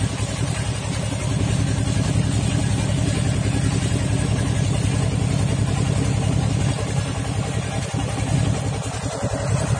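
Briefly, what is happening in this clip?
Small engine running steadily, driving the pump of a tube well, with muddy water gushing and splashing out of the well pipe.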